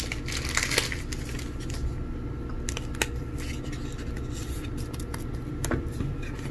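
Trading cards and a clear plastic card sleeve being handled: quiet rustling with scattered light clicks and slides.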